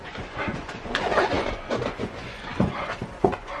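A dog panting and moving about on a sofa: a run of short, uneven breathy sounds.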